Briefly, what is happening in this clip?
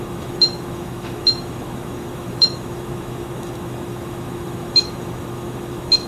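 Bully Dog GT gauge tuner giving a short, high beep at each button press, nine beeps at uneven intervals, as a gauge's displayed parameter is scrolled through. A faint steady hum runs underneath.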